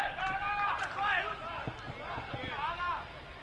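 Men shouting calls across a football pitch during play. The voices are unclear and overlapping, and some are distant.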